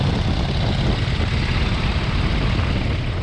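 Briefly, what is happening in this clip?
1937 AJS 990cc V-twin motorcycle running along the road with its sidecar, heard from the sidecar.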